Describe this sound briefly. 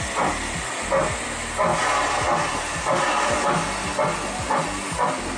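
Puffing Billy's narrow-gauge NA class steam locomotive 8A moving off slowly under steam.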